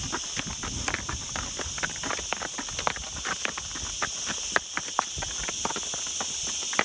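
A mule's hooves clip-clopping at a walk on a dry dirt and stone trail, irregular sharp steps several a second, over a steady high-pitched hiss.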